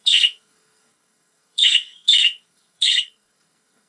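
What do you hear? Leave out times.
Budgerigar calling.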